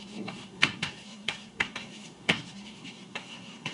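Chalk tapping and scratching on a chalkboard as characters are written: a string of irregular sharp clicks, about eight or nine strokes.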